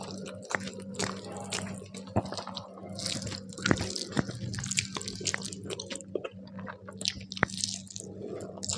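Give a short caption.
Close-up eating sounds: a person chewing and biting a meal of rice and curries, with frequent wet lip smacks and crunches at an irregular pace.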